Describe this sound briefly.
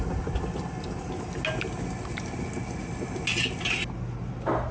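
A metal wok spatula scraping across the bottom of a wok as pieces of tofu are scooped out, three short scrapes with light clinks of metal between them.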